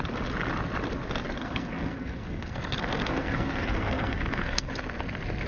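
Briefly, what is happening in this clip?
Mountain bike rolling fast over dirt and gravel: continuous tyre rumble with wind buffeting the microphone.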